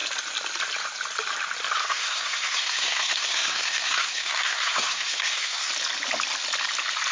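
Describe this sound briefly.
Water splashing and trickling in a basin as quinces are rubbed and rinsed by hand, with small knocks of the fruit.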